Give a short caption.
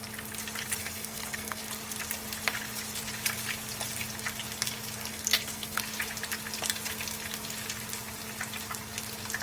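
Food frying in hot oil.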